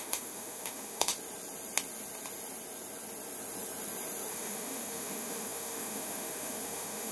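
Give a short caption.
TIG welding arc hissing steadily as a gear is fused to its shaft.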